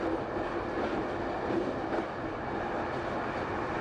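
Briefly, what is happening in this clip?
Train running steadily at speed on the rails, heard from inside its rear cab: a constant rumble of wheels on rail with a faint high whine and occasional light clicks over rail joints.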